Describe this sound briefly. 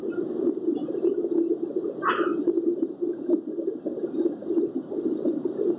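Steady cabin noise of a Boeing 737-800 climbing after takeoff, heard from a window seat over the wing: the jet engines and airflow make a dense, muffled rumble that sounds a bit like it's under water.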